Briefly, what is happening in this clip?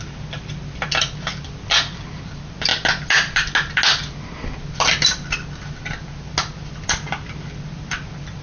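AA batteries being pressed into a plastic four-cell battery holder and the holder fitted into its case: a string of sharp plastic clicks and clacks with handling rustle between them.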